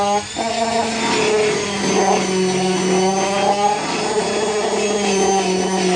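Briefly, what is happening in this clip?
Electric key-cutting machine running and cutting metal, its motor pitch sagging and wavering under load.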